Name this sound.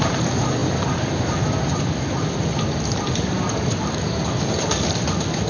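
dove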